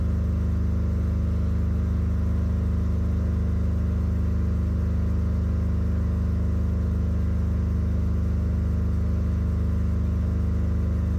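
A steady low mechanical hum that stays the same in pitch and level.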